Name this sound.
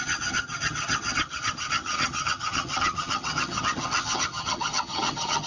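hacksaw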